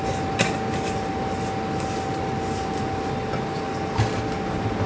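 Plastic personal-blender cup being screwed onto its blade lid and set upside down onto the motor base: a sharp click about half a second in and a soft knock about four seconds in, with a steady faint hum underneath. The motor is not running.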